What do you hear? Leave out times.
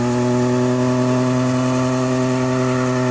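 BMW E34 5 Series doing a burnout.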